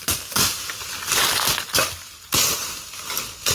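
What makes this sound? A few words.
dry brush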